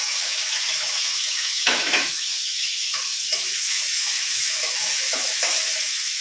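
Chopped onion sizzling in hot oil in a steel kadai, a steady frying hiss, with a spatula scraping through it in several short strokes.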